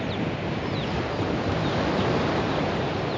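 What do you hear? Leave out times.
Small waves washing steadily onto a beach, with many short high bird chirps throughout.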